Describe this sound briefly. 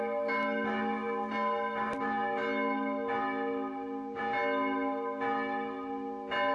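Church bells of a brick church tower ringing, clang after clang overlapping in a continuous peal.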